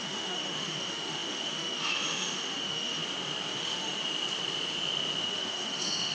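Electric drive motors and worm gearboxes of a welding roller rotator running, a steady high-pitched whine over an even mechanical hum.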